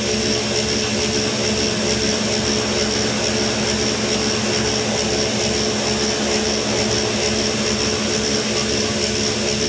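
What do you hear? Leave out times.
Dump truck's diesel engine idling steadily, heard from inside the cab, with an even low pulsing and a steady high whine over it.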